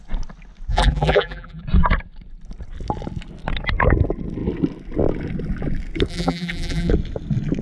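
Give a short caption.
Underwater sound picked up by a camera in its housing.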